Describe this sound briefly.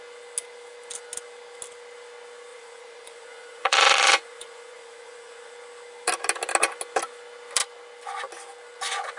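Clicks, taps and light scrapes of metal parts being handled as a kitchen knife is fixed in the clamp of a guided-rod knife sharpener.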